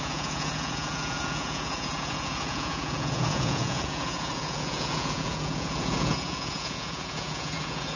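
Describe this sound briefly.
Homemade band sawmill running with a steady machine hum as its blade rips a teak board lengthwise.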